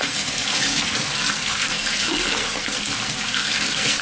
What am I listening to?
Wash hands
People wash the hands at the faucet.
Faucet, Hands, Wash